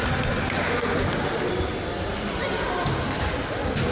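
A basketball bouncing on a hardwood gym floor, a few sharp thuds, most in the first second and one near three seconds in, over the chatter of voices.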